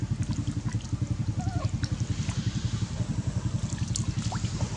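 A small engine running with a fast, even low throb, with light water splashing and clicks over it.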